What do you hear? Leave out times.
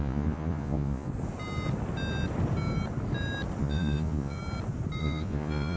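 Paragliding variometer sounding its climb tone.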